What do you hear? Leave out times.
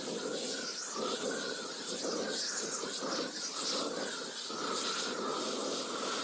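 IdealGas propane weed torch burning steadily: a continuous rushing noise with no break, mixed with wind on the microphone.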